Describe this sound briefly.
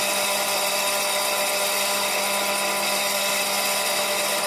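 Bandsaw running and cutting through a thick softwood block: a steady motor hum with several steady tones under the hiss of the blade in the wood.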